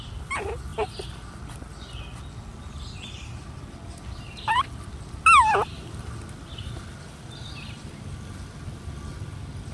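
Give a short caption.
Chihuahua puppies giving a few high yelps that fall steeply in pitch.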